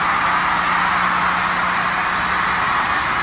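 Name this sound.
crowd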